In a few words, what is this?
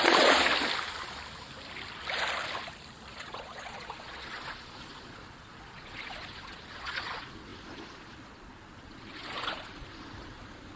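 noise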